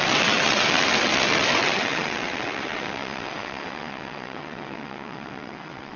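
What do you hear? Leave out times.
Shinkansen bullet train passing through the station at high speed without stopping.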